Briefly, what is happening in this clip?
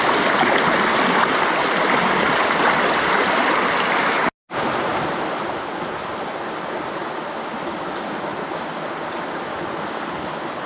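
A stream of running water, a steady rush with no pauses.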